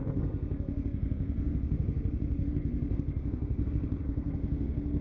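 Kawasaki Ninja 250's parallel-twin engine running steadily at low revs.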